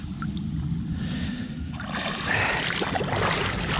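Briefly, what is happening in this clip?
Sea water lapping and splashing close to a microphone at the water's surface, over a low rumble.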